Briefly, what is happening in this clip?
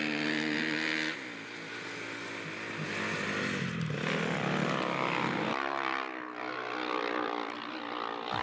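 Dirt bike engines revving, their pitch rising and falling several times.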